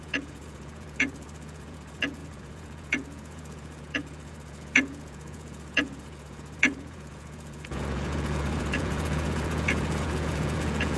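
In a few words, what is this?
clock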